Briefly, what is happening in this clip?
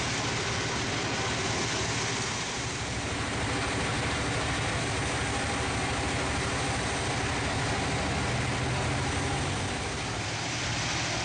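Band sawmill machinery running steadily, a continuous mechanical drone.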